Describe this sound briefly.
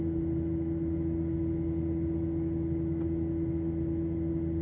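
Cabin noise of a Boeing 737-900 climbing on its CFM56-7B26 turbofan engines, heard from a window seat beside the engine: a loud, steady drone with a strong steady hum.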